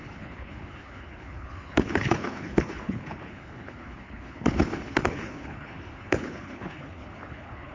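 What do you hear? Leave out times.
Aerial fireworks shells bursting overhead: sharp bangs, often several in quick succession, with short gaps between volleys.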